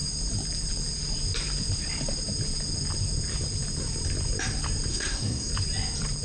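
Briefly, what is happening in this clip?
White-lipped peccaries feeding on fruit.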